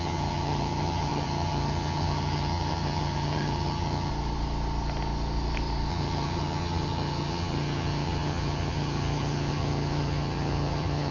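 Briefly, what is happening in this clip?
Steady mechanical hum of motor-driven equipment running, made of several constant tones, with a few faint clicks.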